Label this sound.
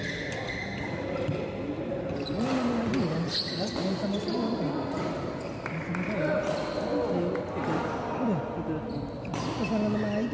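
badminton racket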